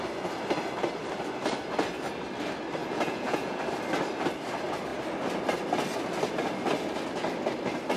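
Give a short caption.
A VL8m eight-axle DC electric locomotive and its long freight train of open wagons rolling past at speed: a steady rolling noise with a rapid clickety-clack of wheels over rail joints.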